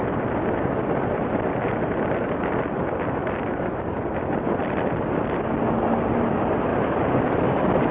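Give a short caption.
Wind rushing over a microphone mounted on the outside of a moving car, mixed with tyre and road noise, with a few faint crackles.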